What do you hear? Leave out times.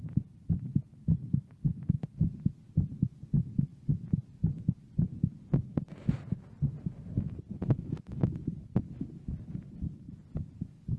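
A woman's heartbeat after a workout, picked up close to the chest.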